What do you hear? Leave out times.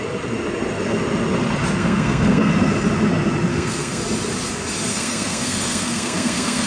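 A freight train of container and tank wagons rolling past, steady wheel-on-rail noise with some high wheel squeal.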